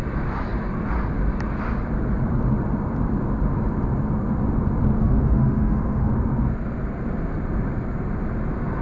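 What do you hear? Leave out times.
Car driving at road speed, heard from inside the cabin: a steady low engine and tyre rumble.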